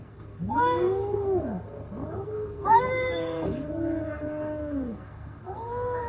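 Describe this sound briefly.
Two male domestic cats caterwauling at each other in a standoff: long, drawn-out yowls that rise and fall in pitch, one voice higher and one lower, sometimes overlapping. This is tomcats' threat yowling before a fight.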